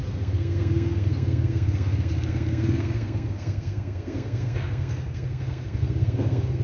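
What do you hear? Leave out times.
A steady, low motor rumble runs throughout.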